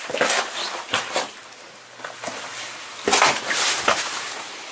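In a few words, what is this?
footsteps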